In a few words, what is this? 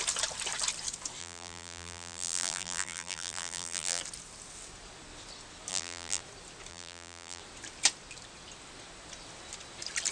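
water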